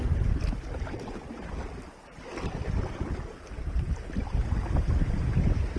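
Wind rumbling on an action camera's microphone over the rush of shallow creek water around a packraft, with paddle splashes; the rumble eases briefly about two seconds in.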